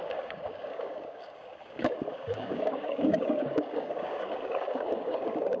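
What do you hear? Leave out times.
Pool water churning and bubbling, heard muffled through a microphone held underwater, as a swimmer kicks past in a stream of bubbles.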